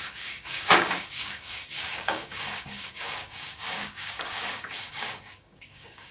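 A hand rubbing the protective film flat over a diamond painting canvas, quick scraping swipes two or three a second, the strongest about a second in, dying away near the end: smoothing the sheet to chase out trapped air.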